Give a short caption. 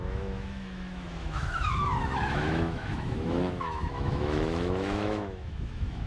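Renault Mégane RS's turbocharged four-cylinder engine revving hard, its pitch rising and falling several times, as the car is driven past at speed.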